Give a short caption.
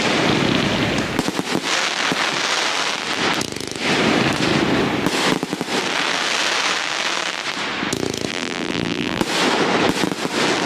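Professional fireworks display firing at a rapid rate: a dense, continuous barrage of bangs from bursting aerial shells and comets.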